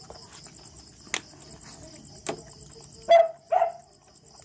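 A dog barks twice in quick succession a little past halfway, over steady chirping of crickets, with a couple of sharp clicks earlier on.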